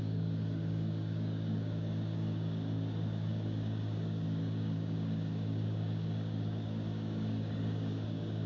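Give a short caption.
Vertical wind tunnel for indoor skydiving.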